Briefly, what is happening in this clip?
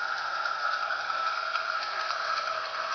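Athearn model train running on layout track, a BNSF diesel locomotive pulling tank cars: a steady mechanical whir of the locomotive's motor and gearing with the wheels rolling on the rails.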